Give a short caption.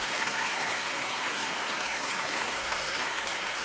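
Concert hall audience applauding, a dense steady patter of many hands clapping.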